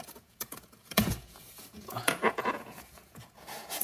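Craft knife cutting the packing tape on a cardboard box: a sharp knock a little over a second in, then faint scratching and rustling of tape and cardboard.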